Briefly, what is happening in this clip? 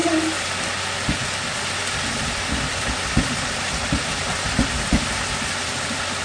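Food sizzling in a frying pan.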